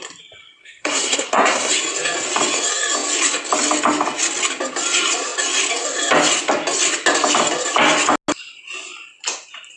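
Wire whisk scraping and clinking fast against a stainless steel pan as custard mix is whisked into hot milk, kept moving so no lumps form. The clatter starts about half a second in and breaks off abruptly about eight seconds in, leaving a few faint clinks.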